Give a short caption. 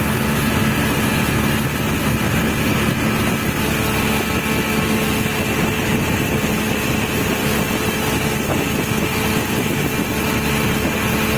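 Speedboat's outboard motor, cowling marked 75, running steadily at cruising speed, with the rush of water and wind as the boat planes.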